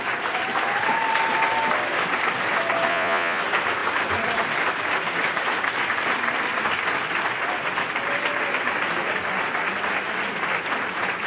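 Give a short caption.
Large audience applauding steadily in a standing ovation, with a few short calls rising above the clapping.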